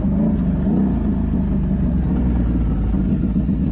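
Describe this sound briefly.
ATV engine running as it is ridden over sand and mud.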